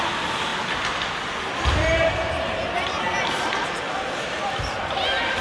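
Voices calling out over the hum of a hockey game. Two low thuds come through, about one and a half seconds in and again about four and a half seconds in.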